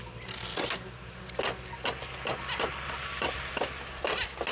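A series of about nine sharp, irregularly spaced knocks, over a steady low hum.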